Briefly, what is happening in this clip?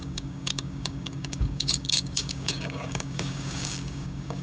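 Stitches being unpicked from a trouser seam.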